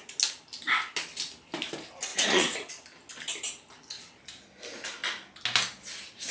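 Close-up wet eating sounds of two people eating curry and rice with their hands: irregular chewing, lip-smacking and sucking noises coming every half second or so, with a few louder slurps.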